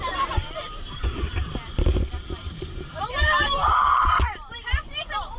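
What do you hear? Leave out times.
Several children talking and shouting over one another in a car cabin, with a low rumble underneath. Sharp knocks and thumps cut in now and then.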